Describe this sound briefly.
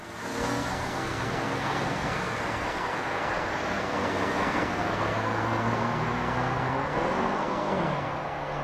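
Lamborghini Urus twin-turbo V8 engines accelerating in two passes.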